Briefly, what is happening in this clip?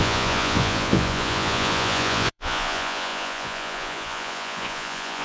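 Small mountain stream cascading over rocks close by, a steady rushing hiss.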